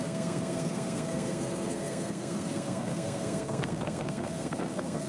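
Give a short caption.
Helicopter engine and rotor running loud and steady, heard from inside the cabin as it lifts off and climbs away, with a steady whine over the rotor noise.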